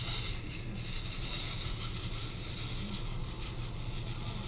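Many tiny diamond-painting drills, square crystals mixed with round drills, rattling and sliding across a plastic tray as it is tilted and shaken. The sound is a continuous fine, hissy patter of small pieces.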